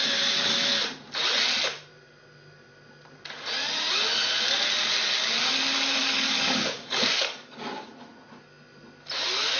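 Cordless drill with a small pilot bit boring through thin, brittle plastic, run in several short bursts with brief pauses between; the motor's pitch rises as it spins up at the start of each run.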